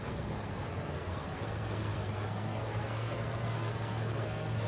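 Steady low hum of boat engines idling at a crowded sandbar anchorage, growing louder about one and a half seconds in, over wind and water noise.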